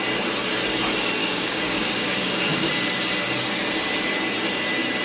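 Dreame D9 robot vacuum running: the steady rush of its suction fan with a thin, high, steady whine.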